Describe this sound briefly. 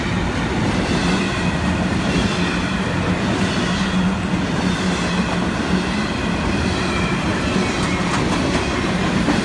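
Intermodal freight cars of a long train rolling steadily past at speed. The wheels give repeated clacks over the rail joints above a continuous rumble.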